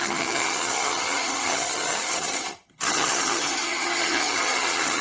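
A power tool running in two long stretches, stopping briefly about three seconds in.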